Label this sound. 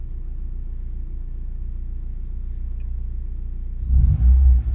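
car engine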